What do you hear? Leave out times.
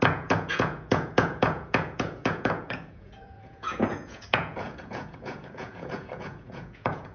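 Farrier shoeing a horse.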